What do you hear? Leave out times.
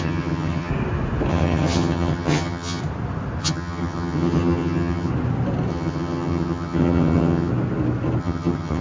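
Steady low rumble of vehicles.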